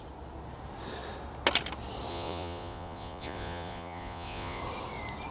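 Outdoor background with birds chirping now and then, and a quick cluster of sharp clicks about one and a half seconds in.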